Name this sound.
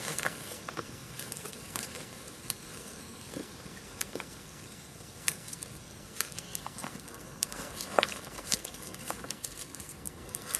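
footsteps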